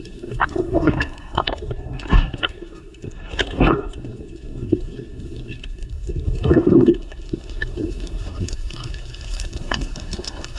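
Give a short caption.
Muffled underwater sound heard through a camera housing.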